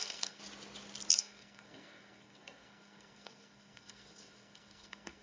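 Crisp lettuce leaves crinkling as they are set down on a ceramic plate: two short crackles, about a third of a second and a second in, and a small tick near the end. A faint low hum runs underneath.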